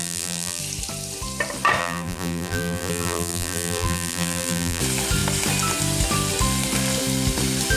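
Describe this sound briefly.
Tiger shrimp searing in butter and olive-oil marinade in a very hot frying pan.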